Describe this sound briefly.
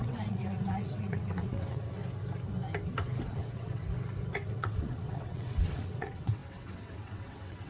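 Wooden spatula stirring chicken pieces in an enamelled cast-iron pot, with soft scraping and a few sharp knocks against the pan, over light sizzling.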